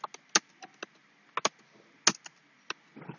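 Computer keyboard keystrokes: about a dozen separate, irregularly spaced key clicks, some sharper than others.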